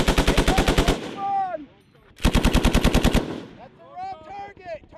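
M240 belt-fed 7.62 mm machine gun firing two short bursts of about a second each, roughly ten rounds a second, the second burst about two seconds in.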